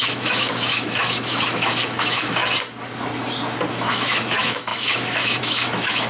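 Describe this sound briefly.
Small hand plane shaving softwood in quick, repeated strokes.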